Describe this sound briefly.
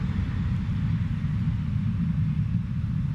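Boeing 737-700's CFM56-7B turbofan engines, a steady low rumble with a whine over it as the jet turns onto the runway.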